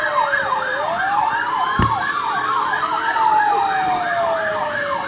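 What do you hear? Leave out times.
Several fire-engine sirens sounding together.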